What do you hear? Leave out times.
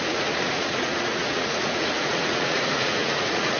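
Very heavy rain pouring down in a steady, even hiss.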